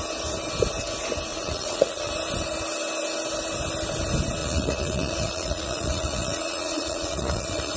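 Wind buffeting the microphone in uneven gusts, over the strokes of a hand pump pushing air into an inflatable kayak. A faint steady hum runs underneath.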